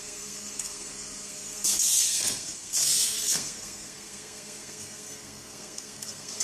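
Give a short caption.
Automatic shrink-film cutting and sealing machine running: a steady motor hum.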